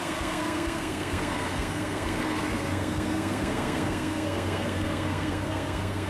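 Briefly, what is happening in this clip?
Loaded dump truck's diesel engine running steadily as the truck pulls away down a dirt road.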